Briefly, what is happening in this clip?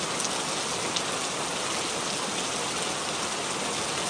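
Steady, even rain-like hiss with no breaks or changes.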